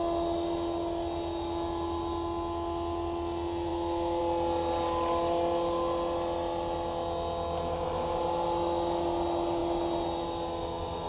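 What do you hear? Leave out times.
Electric RC helicopter, a T-Rex 450 with a Scorpion brushless motor, in flight.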